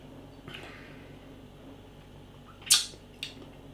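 Mouth sounds of someone tasting a beer just after a sip: a soft breath about a second in, then one sharp lip smack near three seconds, followed by a smaller click.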